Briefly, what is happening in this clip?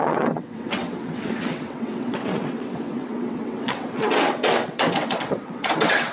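Komatsu excavator demolishing a steel-framed building with its bucket and thumb.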